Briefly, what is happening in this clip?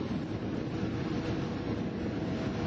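Wind buffeting the microphone over the open sea, with a steady wash of waves.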